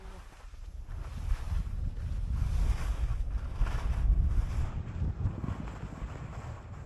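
Wind buffeting the microphone: a gusty low rumble that builds to its strongest about halfway through, then eases off.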